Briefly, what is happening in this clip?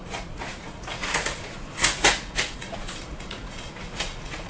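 A fold-out cardboard DVD digipak with plastic disc trays being handled and turned over: a run of clicks, taps and card rustles.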